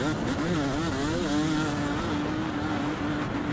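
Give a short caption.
Motocross dirt bike engine under throttle.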